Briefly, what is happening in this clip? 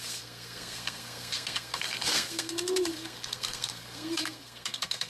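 Rummaging through a bag of plastic wrappers, cups and small toys: fast, irregular clicking and crinkling in clusters.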